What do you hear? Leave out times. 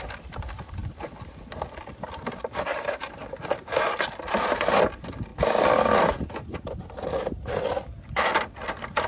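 Cardboard and plastic toy packaging handled, scraped and rustled as a box is opened and a plastic tray emptied, with many small clicks and knocks.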